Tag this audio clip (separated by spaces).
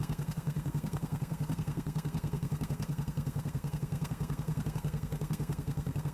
bike engine honda idling japanese japanese-bike motor motorbike motorcycle twin-bike